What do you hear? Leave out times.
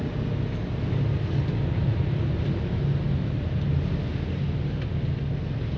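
A car ferry's engines droning steadily as it moves, heard from on board as a constant low hum.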